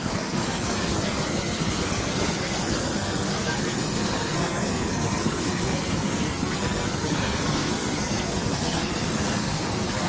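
Swollen, muddy floodwater rushing and churning over rocks at a waterfall, a steady unbroken rush of water.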